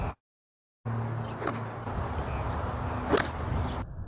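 Two short, sharp clicks about a second and a half apart, the second much louder, over a faint steady low hum.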